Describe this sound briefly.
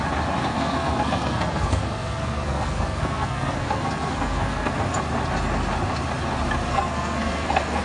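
Diesel engine of heavy earthmoving machinery running steadily.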